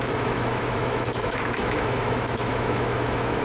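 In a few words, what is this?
computer mouse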